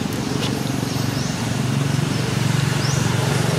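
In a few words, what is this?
vehicle engine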